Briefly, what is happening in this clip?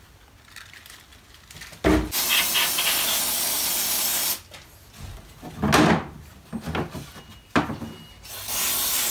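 Two steady bursts of spraying hiss with sudden starts and stops.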